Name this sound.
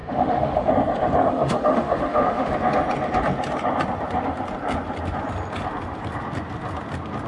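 model train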